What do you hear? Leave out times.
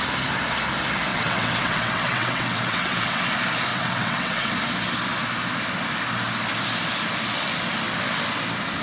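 Helicopter running on the ground after landing: a steady high whine over a low rumble and rush, easing slightly in loudness.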